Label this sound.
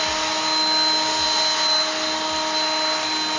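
leaf blower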